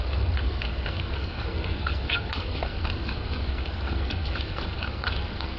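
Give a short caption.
Two-week-old kittens scuffling and wrestling on a towel in a wooden box: many small scratches, rustles and clicks from their paws and claws, over a steady low hum.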